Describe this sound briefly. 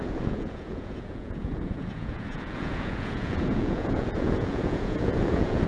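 Rushing airflow buffeting the microphone of a camera mounted on a hang glider in flight: a loud, heavy low rumble that swells and eases irregularly, with no engine or voice.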